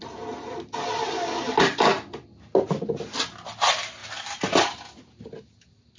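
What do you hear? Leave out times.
Workshop handling noise at double speed: clusters of knocks, clicks and rattles as a cordless drill/driver is handled inside a wooden drawer box, four bursts with quiet gaps between.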